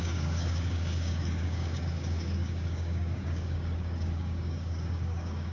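Fire engine's motor running at a steady speed: a continuous low rumble with a hiss over it, easing slightly in loudness.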